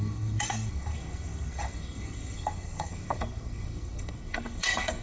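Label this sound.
hand handling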